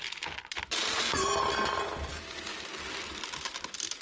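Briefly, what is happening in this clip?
Dry cat kibble rattling in a plastic automatic cat feeder's hopper as it is tipped and poured.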